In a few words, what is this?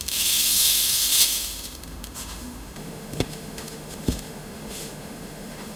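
pouring seeds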